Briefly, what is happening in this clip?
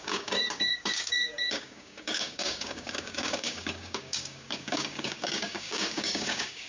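Screwdriver turning out the screws that hold a TV's circuit board to its sheet-metal chassis: quick runs of clicks and scrapes of the tip in the screw heads and metal, in bursts with two pauses.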